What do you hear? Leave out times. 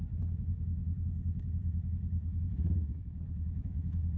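Side-by-side UTV engine running at fairly steady revs as the machine crawls up a steep, rooty dirt hill. The engine note drops briefly a few times, and there are occasional sharp knocks from the rig.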